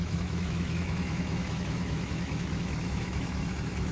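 1949 Ford Prefect's 1172 cc side-valve four-cylinder engine idling steadily with the bonnet open, running sweetly.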